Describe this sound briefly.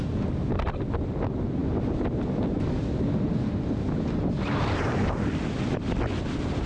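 Strong storm wind buffeting the microphone of a powerboat running through choppy water, over a steady rumble of the hull and waves.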